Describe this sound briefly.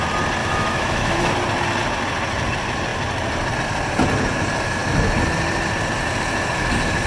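Automated side-loading garbage truck with a McNeilus body running, its diesel engine and hydraulic lifting arm working as curbside carts are picked up and emptied.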